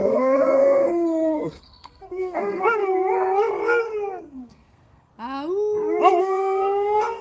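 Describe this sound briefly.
Siberian husky howling.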